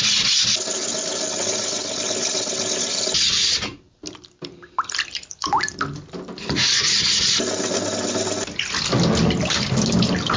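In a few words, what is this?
whetstone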